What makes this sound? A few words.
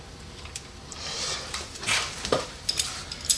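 ratchet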